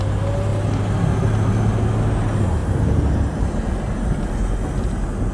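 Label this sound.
car engine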